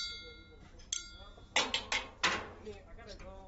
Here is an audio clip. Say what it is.
Sound effects > Objects / House appliances
Junkyard Foley and FX Percs (Metal, Clanks, Scrapes, Bangs, Scrap, and Machines) 89
waste, rubbish, Bash, Perc, Smash, FX